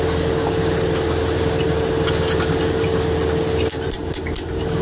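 A quick run of sharp metallic clicks, about five in the last second and a half, as a steel bar knocks against the truck's front wheel hub cap while it is worked loose. A faint steady hum lies underneath.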